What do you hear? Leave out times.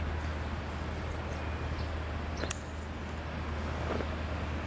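Outdoor street ambience: a steady low rumble of distant traffic.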